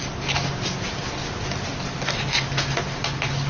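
Small scissors snipping through paper, a scatter of short, sharp cuts as a stamped image is fussy-cut. A steady low hum runs underneath.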